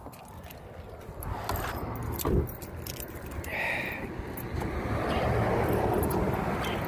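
Driver's door of a 2008 Suzuki Forenza slammed shut about two and a half seconds in, with a small click just before it and keys jangling.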